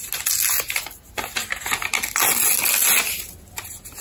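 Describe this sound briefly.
Lined notebook paper being torn by hand, the edges ripped off in short strips, with brief pauses and paper rustling between the rips.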